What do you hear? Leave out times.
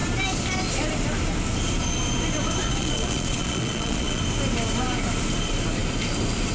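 Inside an electric commuter train rolling slowly along a station platform: steady running noise of wheels on track.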